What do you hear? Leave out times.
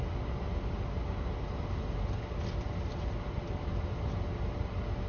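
Steady low rumble and hum inside a car's cabin, the engine and air conditioning running.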